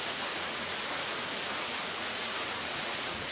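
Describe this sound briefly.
Stern paddlewheel of the steamboat Natchez turning and churning river water.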